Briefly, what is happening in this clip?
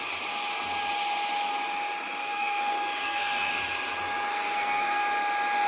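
A 550 W cordless stick vacuum running: a steady, high motor whine over rushing air as its floor head is pushed across rugs and carpet.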